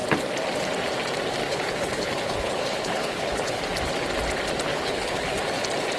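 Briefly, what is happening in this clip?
Olive oil sizzling steadily in a pan as an ajillo simmers, with a few faint pops.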